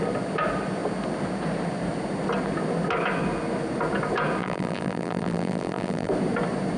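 Steel tommy bar clinking against the union nut of a marine diesel fuel valve as the nut is tightened: scattered sharp metallic clicks and knocks at uneven intervals, over a steady low hum.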